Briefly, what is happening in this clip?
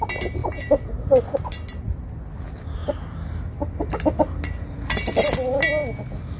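Aseel chickens clucking while they feed.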